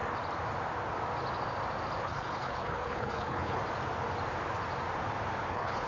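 Steady outdoor background drone, an even noise with a low hum under it, with a few faint high chirps scattered through it.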